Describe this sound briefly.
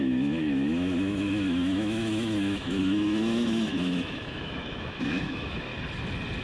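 Husqvarna TC250 single-cylinder two-stroke motocross engine heard from on the bike, its pitch repeatedly climbing and falling as the throttle is worked.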